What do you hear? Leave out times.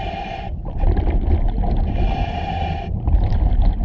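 Diver breathing through a Kirby Morgan EXO-26 full-face mask on scuba, heard inside the mask.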